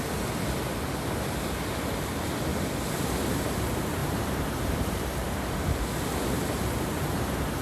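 Ocean surf breaking on rocks and washing in over a pebble beach: a steady rush of water.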